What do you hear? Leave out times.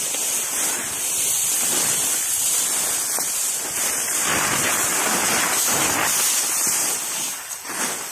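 Rustling and crackling of dry harvested rice stalks as sheaves are gathered and laid onto plastic tarps, over wind buffeting the microphone.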